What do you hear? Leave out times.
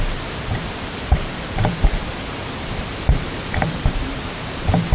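Muffled, irregular clicks and low knocks picked up by a camera submerged in a fish tank.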